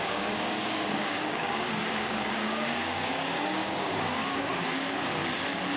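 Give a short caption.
Several demolition derby truck engines revving at once, their pitches rising and falling over one another in a loud, continuous din.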